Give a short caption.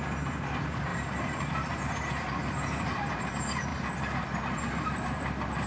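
Komatsu D41PX crawler bulldozer's diesel engine running steadily under load as it pushes a pile of red gravel, with the continuous clatter of its steel tracks.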